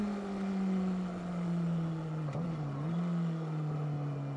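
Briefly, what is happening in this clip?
Yamaha YZF-R6 (RJ11) inline-four sportbike engine with wind rush.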